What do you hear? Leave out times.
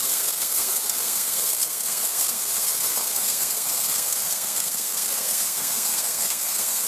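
Small waterfall pouring down a mossy rock face, a steady, unbroken rush of falling water.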